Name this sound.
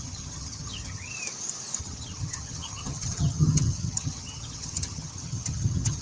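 wind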